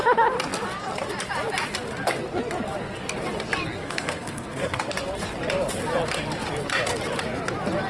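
Rattan swords knocking against shields and armour in SCA armoured combat: sharp, irregular knocks scattered through, over the talk of onlookers and fighters' voices.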